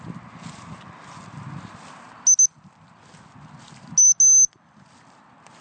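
Dog whistle blown sharply: two short pips near two and a half seconds in, then two longer blasts about a second and a half later, a handler's signal to a German pointer working the field.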